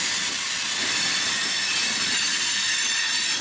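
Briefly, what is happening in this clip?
A freight train's cars rolling past close by, with a steady clatter of steel wheels on the rails. Thin, high-pitched squealing tones from the wheels ring above it throughout.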